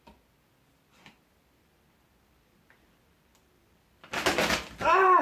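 A high-pitched woman's voice makes short wordless exclamations near the end: a breathy burst, then two rising-and-falling calls. Before that there are only a couple of faint ticks.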